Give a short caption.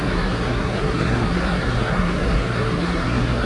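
Steady low hum with an even hiss: background room noise, with no distinct events.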